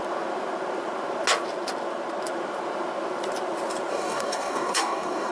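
Two sharp clicks about three and a half seconds apart, with a few faint ticks between them, over a steady hiss.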